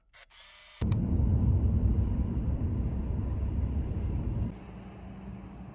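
Outdoor background noise: a loud low rumble with no clear pitch cuts in suddenly about half a second in, then drops to a quieter steady outdoor hum near the end.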